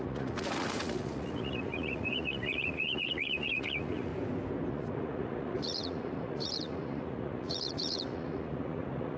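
Finch sounds: a brief flutter about half a second in, then a soft twittering warble, then four short high chirps near the end, over a faint steady hum.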